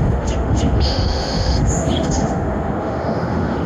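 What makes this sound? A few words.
bird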